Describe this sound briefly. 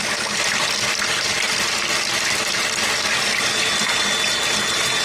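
Water spraying off a fast-running motorcycle chain and splashing back into a plastic bucket of soapy water, a steady hiss of spray.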